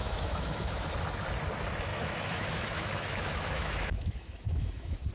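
Small woodland brook trickling and splashing over rocks in a steady wash of water noise, which cuts off abruptly about four seconds in.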